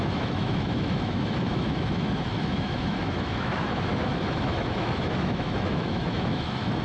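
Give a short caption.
Steady roar of wind over an action camera's microphone, mixed with road-bike tyres running on tarmac, on a fast downhill.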